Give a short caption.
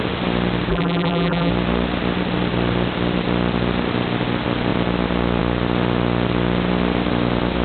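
Steady electrical buzz and hiss on the audio track of an analog FPV video link as recorded by the goggles' DVR: an even hum with many overtones that does not change with the quad's throttle.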